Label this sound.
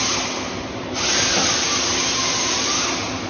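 hiss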